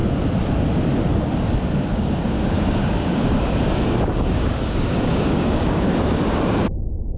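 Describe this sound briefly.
Sea surf breaking and washing over rocks, with wind buffeting the microphone as a steady loud rush.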